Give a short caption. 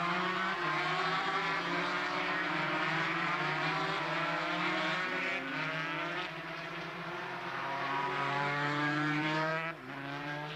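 Several racing motorcycle engines revving up and down as the bikes pass through a corner, their pitches overlapping and rising and falling.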